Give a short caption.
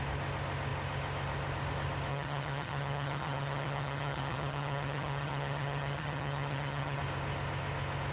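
Truck engines idling up close.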